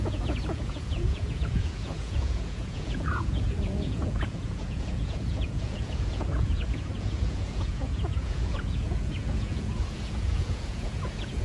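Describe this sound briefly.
Chickens clucking softly as they feed, with a few short calls and scattered light clicks of pecking.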